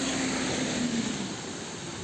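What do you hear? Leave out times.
Traffic on a wet city street.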